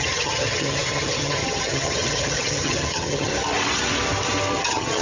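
Bone-in mutton sizzling as it fries in hot ghee and oil in an aluminium pot, stirred with a metal slotted spoon that clinks against the pot a couple of times in the second half.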